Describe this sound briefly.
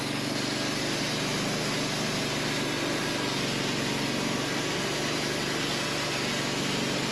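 Wood-Mizer LT15 portable band sawmill running steadily, sawing a hard maple log, with its engine and blade making a constant hum and hiss.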